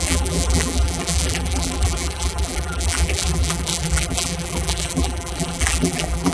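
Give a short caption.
Knife carving a wooden stick by hand.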